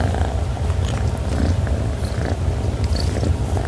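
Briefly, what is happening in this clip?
Kitten purring steadily, a low continuous rumble, with small scattered clicks over it.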